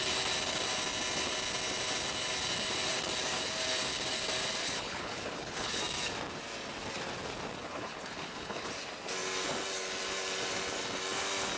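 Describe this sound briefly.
Vespa Ciao moped's small two-stroke engine running at cruising speed, with wind and road noise.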